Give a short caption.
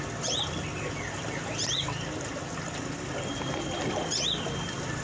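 Brown-throated sunbird (kolibri manggar) calling in full voice.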